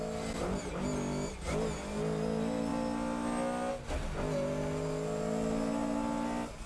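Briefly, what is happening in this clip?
1976 Fiat 131 Abarth rally car's twin-cam four-cylinder engine on Kugelfischer mechanical fuel injection, heard from inside the cabin, revving hard and rising in pitch over and over, cut by quick gear changes on its dog-box gearbox.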